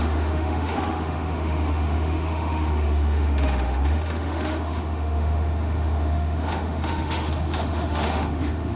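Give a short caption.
Heavy diesel construction machinery running steadily with a deep, continuous rumble: a Dynapac single-drum soil roller compacting close by, with a Hidromek 102B backhoe loader working further off.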